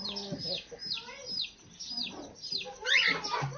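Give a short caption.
Aviary cockatiels and budgerigars calling.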